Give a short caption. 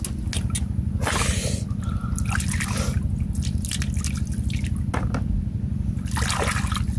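Small splashes, drips and squishes of shallow muddy water as hands feel through it for snails, with a few sharp clicks.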